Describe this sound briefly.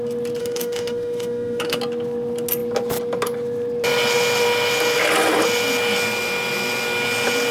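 Drill press running with a countersink deburring bit cutting chamfers into drilled holes in quarter-inch mild steel.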